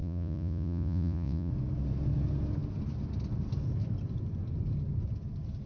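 Inside the cabin of a small Maruti hatchback while driving: a steady engine hum for the first few seconds, then a rougher rumble of road and tyre noise.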